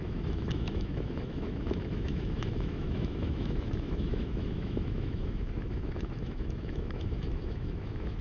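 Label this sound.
snow bike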